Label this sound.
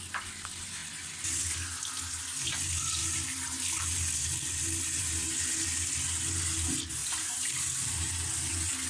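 water tap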